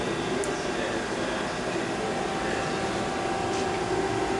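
Hwacheon Cutex 160 CNC lathe running, a steady machine hum as its turret is driven along the axes. Two brief sharp ticks come near the start, and a steady higher whine joins a little before halfway.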